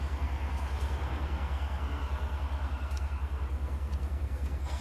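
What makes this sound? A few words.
rumble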